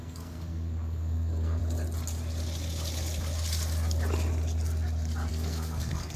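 A dog growling low and steadily through a play-fight, the growl breaking off near the end, with a few short yips over it.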